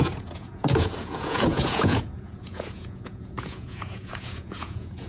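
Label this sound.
cardboard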